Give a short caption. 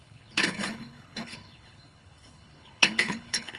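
A wooden spoon stirring and scraping against a stainless steel mixing bowl, in two bursts of knocks and scrapes.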